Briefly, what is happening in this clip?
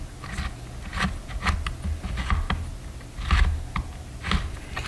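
Small metallic clicks and taps of a T-shaped chainsaw bar tool (scrench) turning the chain tensioner screw on a new chainsaw, with the chain and bar shifting.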